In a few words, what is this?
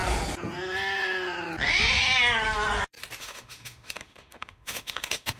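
cat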